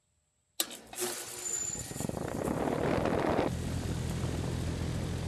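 A 2008 Goodman 3-ton central air conditioner condenser starting up after a short compressor lockout delay. It switches on suddenly about half a second in and builds over a couple of seconds into a loud rushing run, with a steady low hum from its replacement scroll compressor setting in about halfway through.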